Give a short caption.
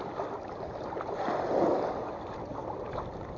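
Small waves lapping and splashing against a boat's hull and the shallow launch ramp.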